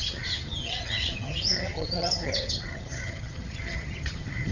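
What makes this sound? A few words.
bird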